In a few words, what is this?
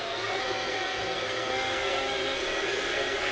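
meat slicer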